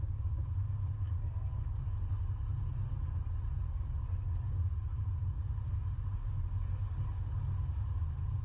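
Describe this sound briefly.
Steady low rumble of a vehicle in motion, unbroken throughout.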